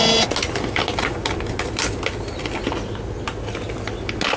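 Irregular light clicks and taps of small hard objects, opening with a brief squeaky scrape and ending in a quick cluster of clicks.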